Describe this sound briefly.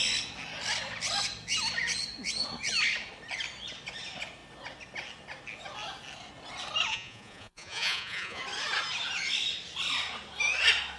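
Parrots calling, with many short squawks and chirps at irregular intervals.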